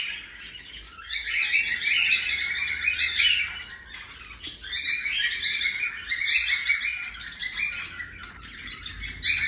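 Cockatiels chirping in quick repeated bouts of high calls, one bout starting about a second in and another about four and a half seconds in.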